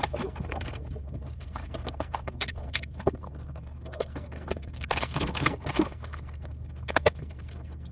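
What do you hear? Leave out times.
Scattered rustling, light taps and clicks of gift items and packaging being handled and arranged.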